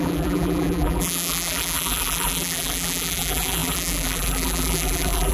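A CNC vertical V-grooving machine running with a steady hum. About a second in, a loud hiss starts suddenly and keeps on, loudest at first.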